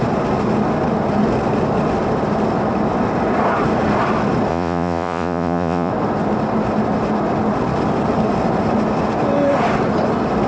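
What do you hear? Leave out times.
Steady road noise inside a moving car's cabin: tyres on tarmac and the engine running at a constant cruising speed.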